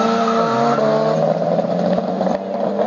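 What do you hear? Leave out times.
Two turbocharged street-race cars, an AWD Eagle Talon and an H22-engined turbo Honda Civic EG, idling side by side.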